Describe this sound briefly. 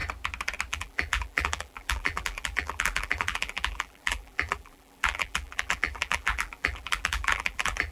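Continuous typing on a modded Epomaker EP84 mechanical keyboard: a dense run of keystrokes broken by a few brief pauses. The board has Akko CS Silver linear switches and Sumgsn MG Black SA-profile PBT keycaps, with an EVA-foam and tape-modded case and plumber's-modded stabilizers for a damped sound.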